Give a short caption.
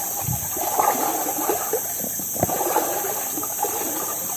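Water sloshing and splashing as people wade through shallow floodwater, an irregular run of swishes with each step. A steady high insect drone sounds throughout.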